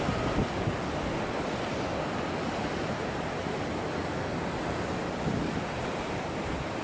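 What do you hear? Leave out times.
Steady rush of sea surf and choppy swell breaking, with wind buffeting the microphone.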